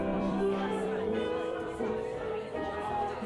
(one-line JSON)
{"title": "The Terrace, Lydham, Bishops Castle, UK - Friday market", "date": "2019-12-20 11:38:00", "description": "Friday town market just before Christmas, 2019. Carolers in the corner, and general hub-bub of people buying produce, etc.", "latitude": "52.51", "longitude": "-2.98", "altitude": "182", "timezone": "Europe/London"}